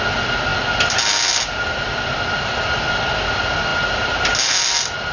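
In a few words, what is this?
welder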